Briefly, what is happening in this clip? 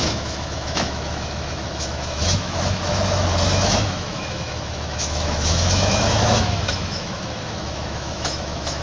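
Heavy diesel logging truck loaded with logs and stuck in mud, its engine revved hard again and again, each rev rising and falling, with clunks and knocks as the driver rocks it between forward and reverse to get free.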